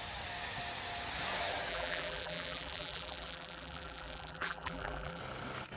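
Funjet Ultra RC jet's 11-blade electric ducted fan on 4S, whining in flight. The high whine drops in pitch and the rush of air swells as the jet passes about a second in, then it settles to a steadier, slightly lower whine.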